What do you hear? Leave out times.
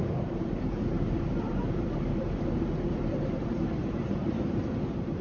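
Airliner cabin noise in flight: the steady low rush of the engines and airflow, with a faint steady hum under it.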